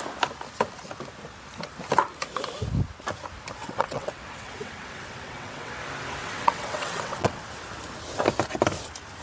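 Plastic seat side trim panel being pulled up and moved about, with irregular clicks, knocks and plastic rattles, and a dull thump about three seconds in.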